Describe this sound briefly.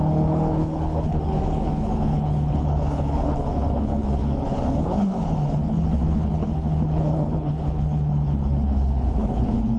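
Triumph Dolomite Sprint race car's 16-valve slant-four engine under hard acceleration, heard from inside the cabin.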